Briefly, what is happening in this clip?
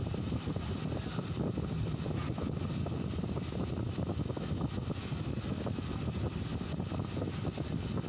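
Steady low rumbling noise of a machine's fan running without a break.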